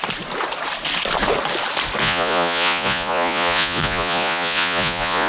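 Footsteps sloshing through shallow standing water in flooded woods and pushing through dry brush, with irregular sharp snaps and cracks of twigs and stems.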